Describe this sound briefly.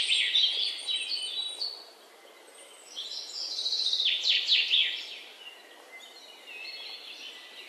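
Birds singing.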